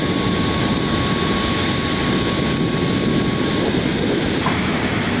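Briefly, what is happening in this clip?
Steady, loud jet aircraft noise on an airport apron.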